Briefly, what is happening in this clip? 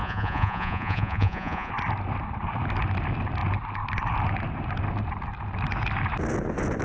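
Hurricane-force wind blowing across a ground-based storm probe's microphone: a constant rushing with low buffeting.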